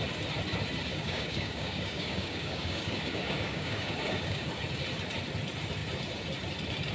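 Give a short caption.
Stone crusher plant running: a steady, dense rattling clatter of rock and machinery that does not let up.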